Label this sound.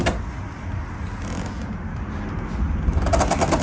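clicking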